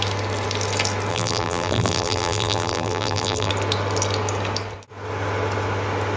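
Whole spices (cloves, cardamom, cinnamon and black pepper) sizzling in hot oil in a pan: a steady hiss with scattered small crackles and pops. There is one sharp knock about one and a half seconds in, and the sound breaks off for a moment about four and a half seconds in.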